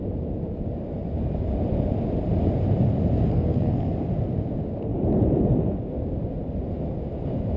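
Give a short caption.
Wind rushing over the microphone of a camera on a paraglider in flight.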